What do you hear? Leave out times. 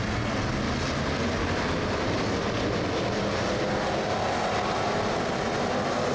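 Dirt-track stock cars: first a steady low engine drone from cars rolling slowly.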